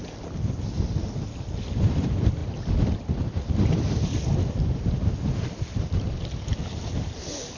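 Strong wind buffeting the microphone, a low gusty rumble that swells and eases, over choppy lake water slapping around the boat.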